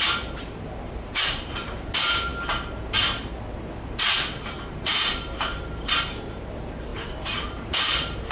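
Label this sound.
barbell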